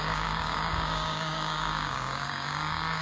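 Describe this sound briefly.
Gas-powered stick edger running steadily at high throttle, its engine note dipping briefly a few times as the throttle is eased.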